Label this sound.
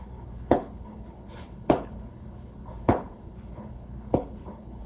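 knife chopping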